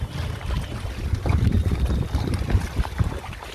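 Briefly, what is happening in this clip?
Uneven low rumble of wind on the microphone, with small splashes and sloshing of hands working in shallow muddy water.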